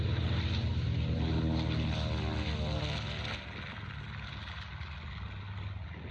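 North American B-25 Mitchell taking off at full power, its two Wright R-2600 radial engines giving a loud, deep propeller drone. The pitch slides down as the bomber passes, and the sound drops quieter about three seconds in as it climbs away.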